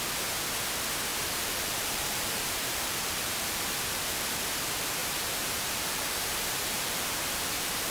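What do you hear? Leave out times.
Steady hiss of an AirSpy Mini software-defined radio demodulating FM on the ISS 145.800 MHz downlink with the squelch open and no voice on the channel: plain static between transmissions.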